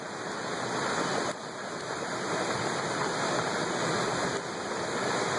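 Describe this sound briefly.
Muddy flash-flood water rushing out of a concrete culvert and down a gully: a loud, steady rushing.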